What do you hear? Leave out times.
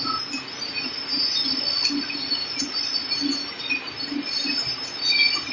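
Automatic plastic cutlery packing machines running.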